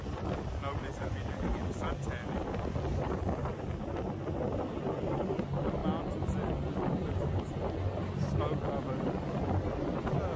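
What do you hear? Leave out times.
Wind buffeting the microphone on a moving tour boat, a loud and steady rumble, with the boat's engine humming low underneath.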